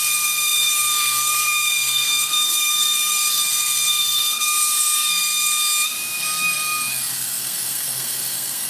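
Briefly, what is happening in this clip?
Paint spray gun spraying a coat, a hissing air jet with a steady whistle.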